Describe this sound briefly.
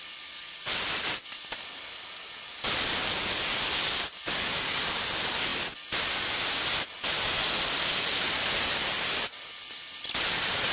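Electric jigsaw cutting through a wooden board.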